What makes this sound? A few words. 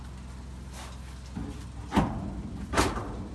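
engine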